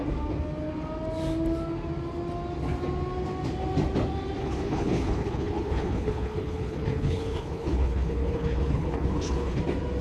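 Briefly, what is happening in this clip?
Metro train's traction motors whining with a pitch that climbs as the train accelerates.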